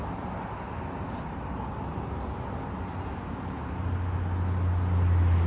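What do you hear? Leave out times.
Steady outdoor road-traffic noise.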